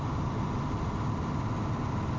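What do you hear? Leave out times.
John Deere 9430T's 13.5-litre PowerTech six-cylinder diesel idling steadily on a test run after its variable-speed fan drive has been rebuilt.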